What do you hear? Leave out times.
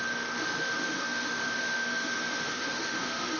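Homemade vacuum cleaner driven by a 12 V DC exhaust fan in a plastic jar, running steadily and sucking air through its hose with a rushing sound and a steady high whine from the fan.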